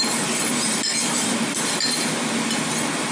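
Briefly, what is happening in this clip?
Minced garlic and julienned ginger sizzling in hot oil in a stone-coated wok, a steady hiss. A utensil clicks and scrapes against the pan now and then as they are stirred.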